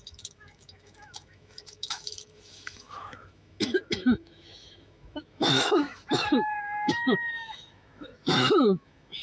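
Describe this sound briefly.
A person coughing.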